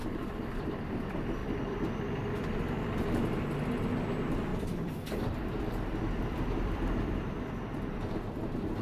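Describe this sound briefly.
Inside a 2008 Mitsubishi Fuso Aerostar PKG-MP35UM city bus with manual transmission.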